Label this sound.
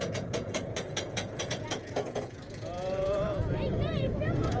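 roller coaster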